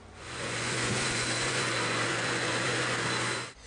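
An electric motor running steadily with a rush of air and a low hum. It swells up over about the first second and cuts off abruptly shortly before the end.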